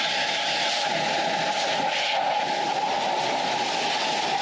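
EGO Power+ HPW3200 cordless pressure washer running on turbo mode with the 40-degree tip, its jet spraying a car wheel and the concrete below: a loud, steady hiss of spray over a steady whine from the washer.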